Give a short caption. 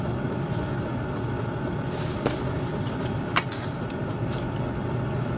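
Scattered light metallic clicks and taps as a cast cylinder block is handled against a miniature steam locomotive's metal frame, over a steady background hum.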